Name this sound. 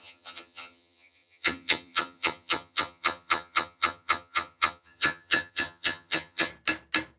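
metal strikes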